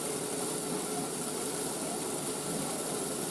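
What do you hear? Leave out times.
Cotton candy machine running: a steady mechanical hum from its spinning head, with a high whine over it.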